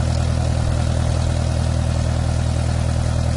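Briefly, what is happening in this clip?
Airplane engine running while the aircraft taxis.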